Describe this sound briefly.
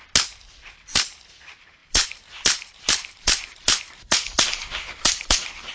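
Suppressed rimfire gunshots through a Ruger x Dead Air RXD22Ti titanium suppressor.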